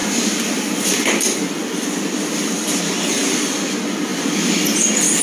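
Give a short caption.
Steady low rumble of hall noise.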